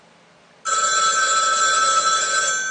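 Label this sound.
telephone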